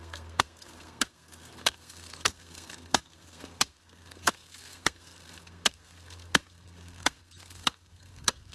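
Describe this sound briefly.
Sharpened blade edge of a Schrade folding shovel chopping into a birch log.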